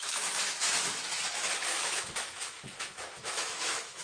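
Baked, partly charred parchment paper crackling and crinkling as it is pulled out from under a hot loaf of bread, with a light scrape on the wire cooling rack; dense and irregular, fading near the end.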